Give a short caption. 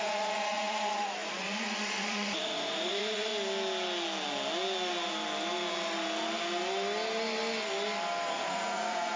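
Several chainsaws with carving bars running at once, their engines revving up and down at shifting pitches over a steady lower drone.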